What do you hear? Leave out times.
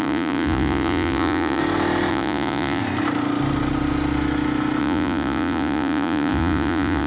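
Yamaha Serow 250's single-cylinder engine running under way.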